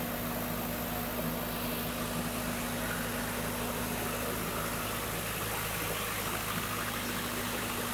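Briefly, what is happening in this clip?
Diesel engine of a wood chipper running steadily, with a constant low hum.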